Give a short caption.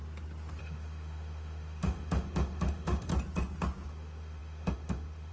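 Small hammer tapping metal brake pad clips down into a disc brake bracket.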